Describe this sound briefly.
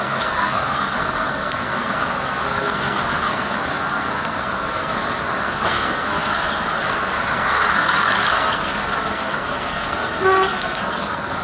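Class 121 diesel railcar running along the line, heard from inside the passenger saloon: a steady hum of engine and wheels on the rails with occasional faint clicks.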